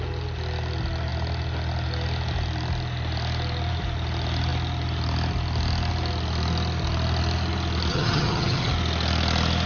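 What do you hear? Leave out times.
John Deere tractor's diesel engine running steadily under load while pulling a disc plough through the soil.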